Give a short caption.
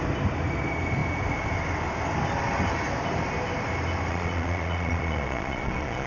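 Chizu Express HOT7000-series diesel multiple unit rolling slowly along the platform and coming to a stop, with a steady low rumble from its diesel engines and running gear. A few brief, faint high squeals come from the wheels.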